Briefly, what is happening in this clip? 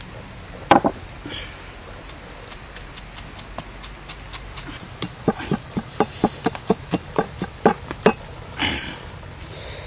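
Steady high-pitched insect drone.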